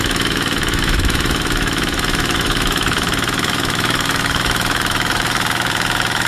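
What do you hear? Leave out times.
Kubota RT155 walking tractor's single-cylinder diesel engine running under load, hauling a loaded trailer through mud.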